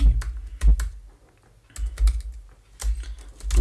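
Typing on a computer keyboard: a quick run of key clicks with low thumps, pausing briefly about a second in before the clicking resumes.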